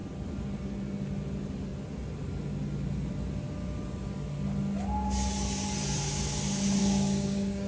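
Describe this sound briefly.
Uniteam/Biesse Extra BM3 5-axis CNC panel machining centre running.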